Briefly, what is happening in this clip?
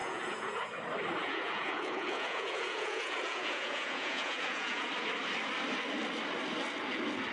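Jet noise from an F-35C Lightning II's single Pratt & Whitney F135 afterburning turbofan as the fighter manoeuvres overhead with its afterburner lit.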